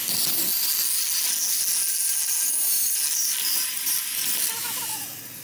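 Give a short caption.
Metalworking on a steel truck axle.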